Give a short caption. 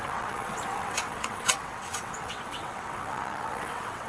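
Steady hum of distant road traffic.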